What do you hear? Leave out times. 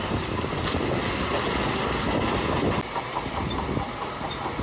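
Heavy diesel earthmoving machinery at work: a bulldozer and dump trucks rumbling under load.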